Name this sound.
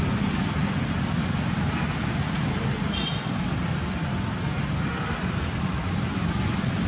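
traffic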